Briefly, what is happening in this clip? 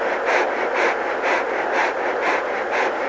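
Close-up lion panting in a quick, even rhythm, a lion cooling itself while resting in the midday heat.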